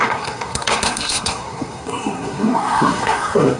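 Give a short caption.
Fork clinking against a shallow dish of egg: scattered strikes.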